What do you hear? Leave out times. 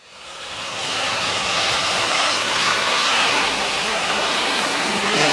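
Steady road and wind noise inside the cabin of a 2007 Mercedes-Benz GL450 cruising on the highway, extremely quiet.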